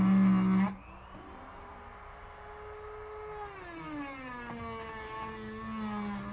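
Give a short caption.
Dremel rotary tool running at high speed and cutting into the copper piece of a microwave turntable motor. Its whine drops in pitch and gets louder as it bites into the metal.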